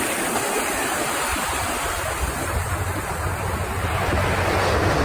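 Ocean surf washing up the beach and swirling through shallow water, a steady rushing noise that swells a little near the end, with wind rumbling on the microphone.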